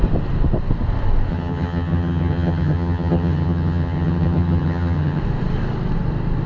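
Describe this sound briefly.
Motorbike riding on a road, its engine running under wind rushing over the microphone, with other road traffic around.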